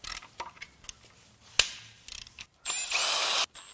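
A compact cordless power tool spinning bolts out of the front of a BMW N26 engine: a short run with a steady high whine starting about three seconds in, and another beginning near the end. Before it, a few light clicks and one sharp knock about two seconds in.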